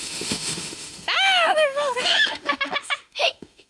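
A child's excited wordless exclamation, high and long, sliding down in pitch, followed by a short run of giggling. Before it there is a second of soft rustling from the toys being handled.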